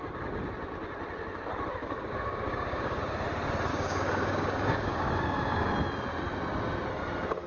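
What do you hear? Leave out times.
A vehicle driving along a rough dirt track.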